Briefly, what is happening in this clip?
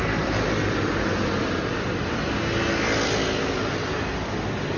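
Steady road traffic from a busy multi-lane city street.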